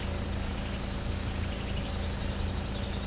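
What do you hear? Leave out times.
Outdoor summer ambience of insects.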